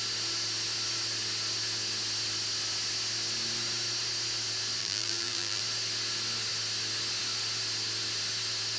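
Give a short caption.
Random orbital sander running steadily on the wooden top of a piano bench: a loud, even hiss over a low motor hum, without a break.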